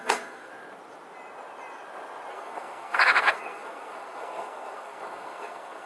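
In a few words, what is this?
magpie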